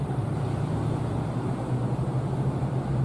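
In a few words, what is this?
surf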